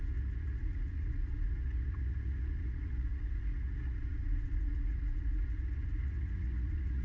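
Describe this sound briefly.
Mariner outboard motor on a small cruiser running steadily at cruising speed.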